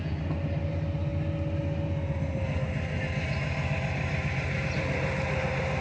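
Mobile crane's diesel engine running steadily, a low pulsing rumble, as it lowers a wooden fishing boat on its hook. A faint steady whine rides over it from about two and a half seconds in until near the end.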